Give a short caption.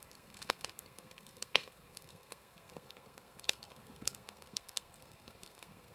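Irregular crackling and snapping over a quiet background, with a few louder snaps.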